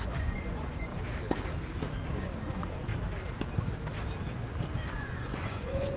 Gleisdreieck, Köln - walk in a rail triangle, ambience
Köln, Gleisdreieck (rail triangle), an interesting and strange enclosed area, surrounded by rail tracks. Walk between the tennis and soccer sports fields
(Sony PCM D50, Primo EM172)
Köln, Germany, 20 August 2015, 19:30